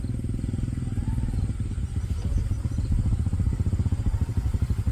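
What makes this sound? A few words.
engine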